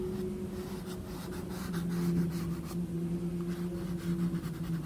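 Soft chalk pastel stick scraping across toned gray paper in many short strokes, a faint scratchy rubbing, over a steady low hum.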